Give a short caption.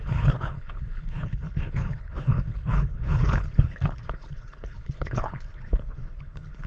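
Water sloshing and splashing around an action camera held at the surface while a swimmer kicks with fins, with a heavy low rumble of water against the camera and many small uneven splashes and gurgles.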